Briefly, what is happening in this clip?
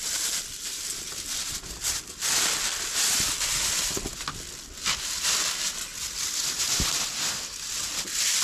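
Kitchenware being handled during cooking.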